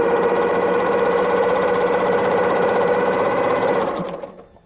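Pfaff sewing machine running steadily at an even speed, stitching through a quilt sandwich during free-motion quilting. The motor winds down and stops about four seconds in.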